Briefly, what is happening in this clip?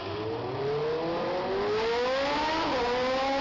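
Drag-racing vehicle's engine accelerating hard down the strip. Its pitch climbs and drops back at each upshift.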